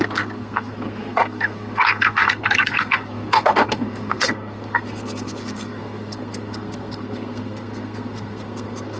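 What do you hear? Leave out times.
Hard plastic craft supplies clicking and clattering as a mini ink blending tool is taken out of a clear plastic storage case.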